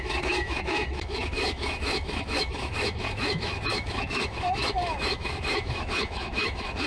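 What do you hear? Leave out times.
Bow saw cutting into a log with steady, even back-and-forth strokes, cutting a notch in a trap timber.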